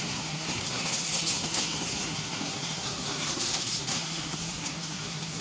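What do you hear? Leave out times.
A jhalar water-lifting wheel turning under power: a steady engine drone with water gushing and splashing continuously as the wheel's buckets empty into the channel.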